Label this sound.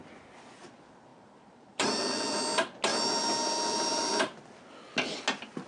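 electric winch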